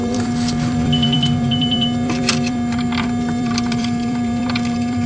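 Steady electrical hum, with light clicks and knocks from hands moving engine wiring and a work light, and two short high-pitched beeps a little over a second in.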